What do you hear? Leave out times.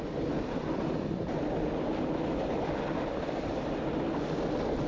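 Mountain bike ridden over packed snow.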